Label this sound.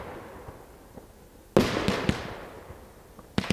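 fireworks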